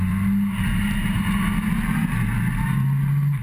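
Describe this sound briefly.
Yamaha FZ1's inline-four engine running on the move, its pitch slowly rising and falling with the throttle and shifting with gear changes, under steady wind noise on the microphone.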